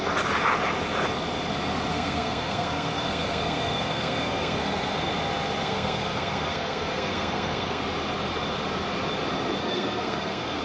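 Steady mechanical hum with a faint high whine running through it, and a brief rustle of handling about half a second in.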